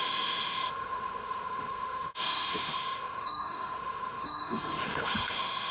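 Underwater sound of a diver's scuba regulator: hiss with each inhaled breath lasting about a second, and a few bubble clicks and crackles near the end, over a steady tone.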